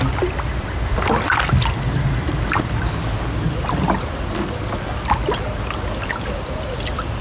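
Canoe being paddled through still floodwater: light splashes, drips and small knocks of the paddle, the loudest cluster about one to one and a half seconds in.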